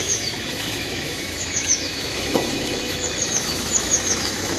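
Small birds chirping: short high falling chirps in quick groups of two or three, over a steady low outdoor background hum, with one faint tap about halfway through.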